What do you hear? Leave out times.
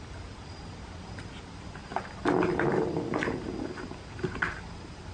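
The plastic ball of a Turbo Scratcher cat toy rolling around its circular plastic track as a cat bats it. There are two runs.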